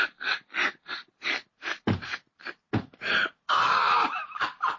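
A man laughing hard in a long run of short, breathy gasps, about three a second, with one louder, longer burst of laughter about four seconds in.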